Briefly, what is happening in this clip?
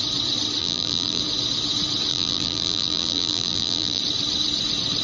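Twin-screw snack pellet extruder line running: a loud, steady mechanical hiss with a continuous high-pitched whine and a low hum.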